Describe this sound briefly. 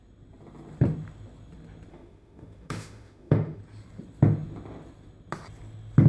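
Fork mashing boiled potatoes in a bowl.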